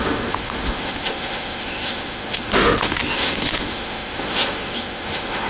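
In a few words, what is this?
dog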